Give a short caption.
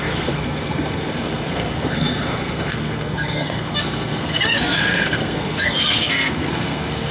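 Gulls calling over the sea.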